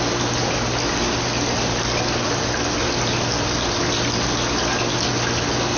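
Steady hiss of running, trickling water with faint scattered ticks, over a low steady hum.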